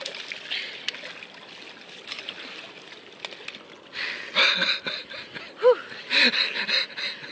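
Water splashing and sloshing as a large hooked fish thrashes at the surface beside the boat while it is netted. The splashing is a soft hiss at first and grows loud and choppy about halfway through.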